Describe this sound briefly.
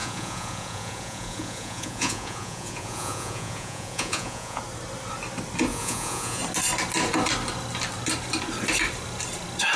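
Scattered light metallic clicks and scrapes of a flathead screwdriver working the blade-mount screws out of a ceiling fan's motor housing.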